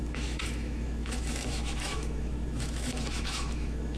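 Chef's knife slicing raw chicken breast into strips on a plastic cutting board: faint, soft cutting strokes, with a couple of light clicks of the blade on the board about half a second in.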